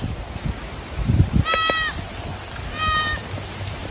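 White-tailed deer fawn bleating: three short, high-pitched calls about a second and a half apart, each bending down in pitch at its end.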